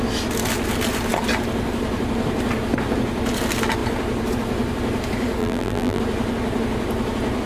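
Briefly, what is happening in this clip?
A steady low machine hum.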